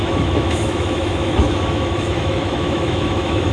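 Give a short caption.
JR West KiHa 120 diesel railcar running along the line: a steady engine and driveline drone with wheel-on-rail noise.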